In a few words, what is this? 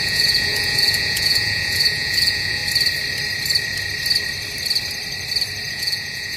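insect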